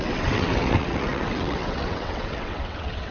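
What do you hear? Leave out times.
Wind rumbling on the microphone, with surf breaking and washing up the beach in two louder surges.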